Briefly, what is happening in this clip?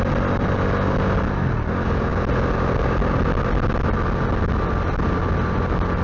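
Motorcycle engine running at highway speed under loud wind and road rush.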